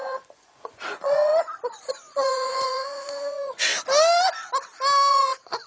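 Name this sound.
voice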